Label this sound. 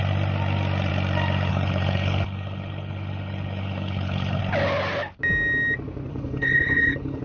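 reversing beeper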